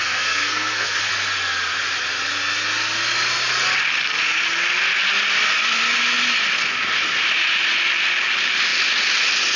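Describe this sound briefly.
Motorcycle riding, with a steady rush of wind over the microphone and the engine note climbing in several slow rises as the bike accelerates.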